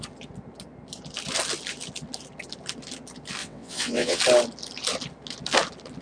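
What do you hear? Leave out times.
Clothes being handled and rummaged through in a pile: fabric rustling with scattered crinkles and small clicks, in short irregular bursts.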